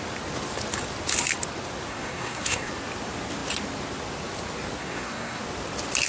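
An Eastern Hermann's tortoise biting and tearing crisp leafy greens: a few short, sharp crunches, loudest about one and a half seconds in and again near the end.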